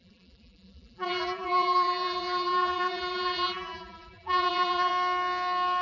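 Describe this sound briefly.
Horn of a WAG-9 electric locomotive hauling a loaded freight train.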